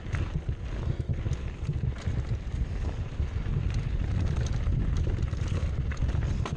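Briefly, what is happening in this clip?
2015 Cannondale Jekyll 4 full-suspension mountain bike ridden fast down a dirt singletrack: tyres rolling on the dirt and the bike clattering and knocking over the bumps, over a constant low rumble.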